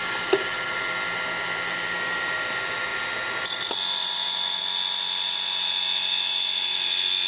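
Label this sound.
grinding wheel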